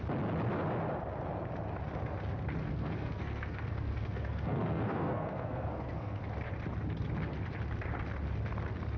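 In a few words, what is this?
explosion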